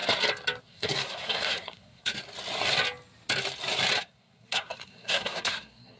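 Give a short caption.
Metal shovel scraping and scooping broken concrete rubble out of a tomb niche.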